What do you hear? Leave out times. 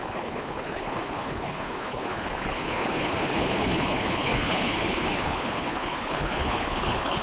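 Steady wash of sea surf breaking over rocks.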